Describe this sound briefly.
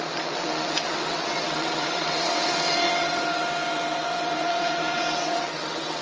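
A 10 hp spindle shaper running with a steady whine while its cutter shapes a mahogany easement fed against the bearing collar.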